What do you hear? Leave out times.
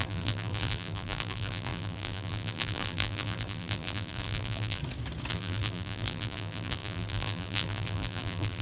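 Burning charcoal embers crackling.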